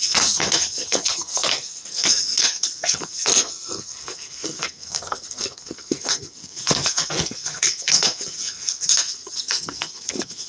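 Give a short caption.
A sheet of paper being folded and creased by hand for origami: irregular crinkling and rustling made of many quick, sharp crackles.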